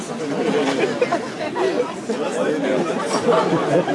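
Many overlapping voices of a crowd chattering, with no one speaker standing out.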